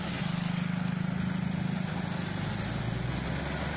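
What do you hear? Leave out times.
Road traffic: motor vehicle engines running steadily, a continuous low engine hum under street noise.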